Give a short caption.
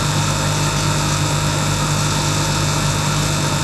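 Aquarium air pump humming steadily under an even hiss.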